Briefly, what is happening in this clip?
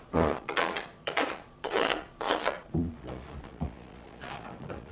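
Zinc sheet being cut by hand with metal snips along a curved line for a stone-cutting template.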